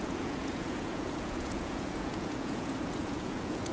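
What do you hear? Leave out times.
Steady, even hiss of an ambient winter-storm soundscape, rain-like in character, with a low band of rumble beneath it and a few faint, scattered ticks.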